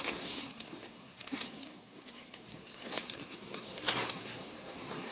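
Supermarket aisle background. A sharp knock right at the start, then scattered light clicks and rustles of handling, over a faint steady high-pitched whine and low hum.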